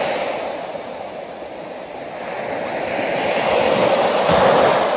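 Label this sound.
ocean waves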